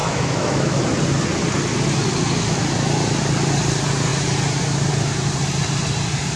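A steady low motor hum over an even background noise, like a vehicle engine running nearby, swelling slightly in the middle.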